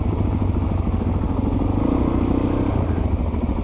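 Suzuki DR-Z400 dual-sport motorcycle's single-cylinder engine running steadily while riding along, heard from on the bike with wind rush.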